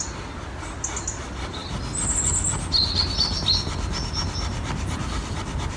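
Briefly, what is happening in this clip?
Fire plough.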